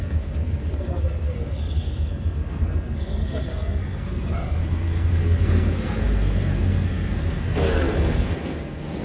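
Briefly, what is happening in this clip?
Steady low rumble of a city bus's engine and road noise, heard from inside the moving bus.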